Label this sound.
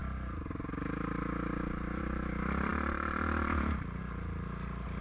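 dirt bike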